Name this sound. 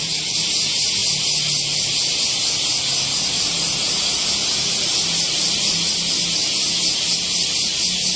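cicada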